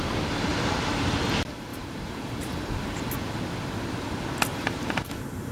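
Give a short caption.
Rumbling wind noise on the microphone mixed with the wash of breaking surf.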